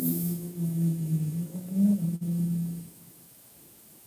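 A man humming one long, low closed-mouth 'hmm' for about three seconds. The pitch wavers and rises briefly about two seconds in, then it stops.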